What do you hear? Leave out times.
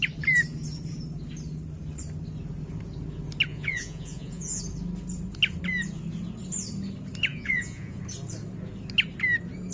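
Caged tailorbird (prenjak coki) calling.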